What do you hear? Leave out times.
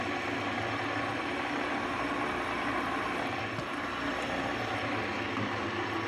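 Benchtop drill press running as a number 36 bit drills screw holes in an aluminum block, with a steady motor sound.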